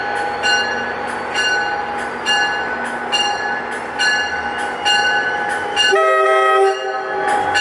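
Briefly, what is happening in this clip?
NJ Transit commuter train arriving cab-car first.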